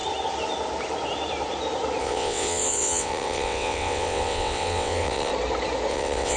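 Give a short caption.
Steady whirring of a Traxxas TRX-4 RC crawler's electric motor and gearbox as it creeps over roots, with birds chirping over it and two brief hissy crackles.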